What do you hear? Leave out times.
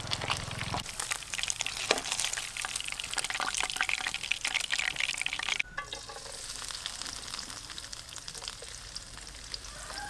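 Battered fish pieces deep-frying in hot oil in a frying pan.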